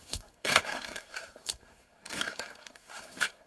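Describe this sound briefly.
Shovel and pick digging into dry, stony soil.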